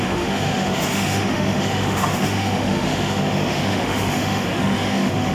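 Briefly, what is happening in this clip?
Fixed-grip double chairlift machinery running with a steady hum of several held tones.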